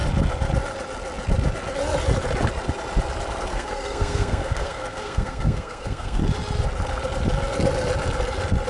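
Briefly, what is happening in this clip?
Electric dirt bike riding a trail: a steady motor whine whose pitch wavers with speed, over irregular low thumps and rumble.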